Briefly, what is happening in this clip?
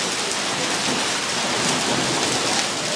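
Heavy rain pouring down steadily.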